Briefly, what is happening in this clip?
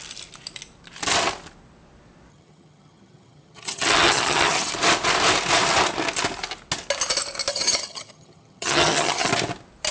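Ice cubes clattering and clinking in bursts as they are scooped from a stainless-steel ice bin and tipped into a glass mixing glass.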